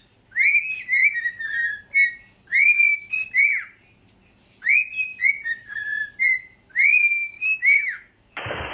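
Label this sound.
cockatiel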